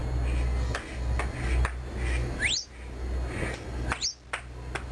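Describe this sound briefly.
African grey parrot whistling.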